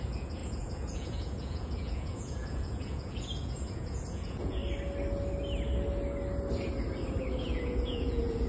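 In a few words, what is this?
insects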